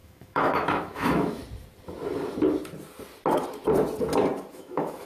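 Metal spring-seat rings and parts of a motorcycle rear shock clinking and knocking as they are handled and set down on a workbench: a run of sharp knocks and scrapes starting about half a second in, the loudest near the start, in the middle and at the end.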